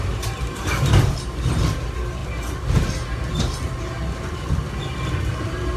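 Airport terminal subway train running, heard from inside the car: a steady low rumble with occasional clacks and rattles.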